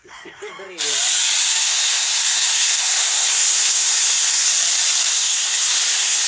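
Electric angle grinder fitted with a chainsaw bar-and-chain attachment switches on about a second in and runs loud and steady while its chain cuts into a log.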